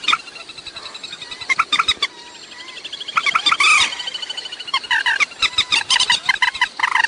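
Recorded calls of a common moorhen: bursts of quick, rippling notes that repeat with short pauses. The calls are loudest about four seconds in and come thickly through the last three seconds.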